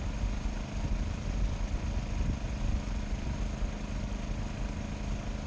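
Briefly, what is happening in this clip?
A boat's engine running steadily with a low, even hum, while wind rumbles on the microphone and swells up a few times.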